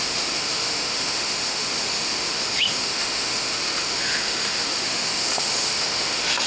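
Outdoor ambience with a steady high-pitched insect drone, a single rising bird chirp about three seconds in, and rustling knocks from a finger rubbing over the microphone near the end.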